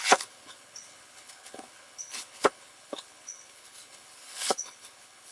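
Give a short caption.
Large cleaver chopping potato on a wooden board.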